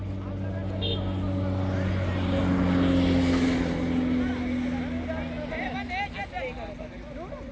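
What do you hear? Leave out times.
A motor vehicle's engine drone passing by.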